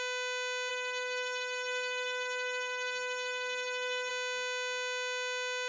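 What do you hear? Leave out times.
Simulated buzzer in a Proteus ISIS circuit, played through the computer's sound output: a loud, steady buzz at one pitch with many overtones.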